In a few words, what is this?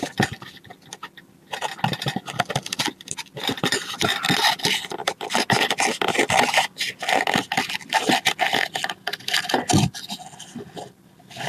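scratching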